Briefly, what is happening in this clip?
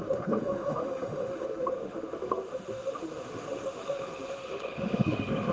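Scuba divers breathing through regulators, heard underwater.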